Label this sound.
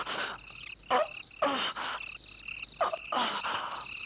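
frog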